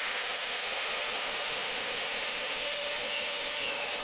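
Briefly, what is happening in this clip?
Risotto rice sizzling in a stainless steel pot as a wooden spoon stirs it.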